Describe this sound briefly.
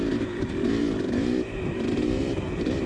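KTM 300XC two-stroke dirt bike engine under way.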